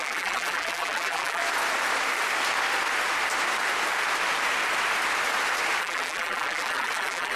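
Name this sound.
applause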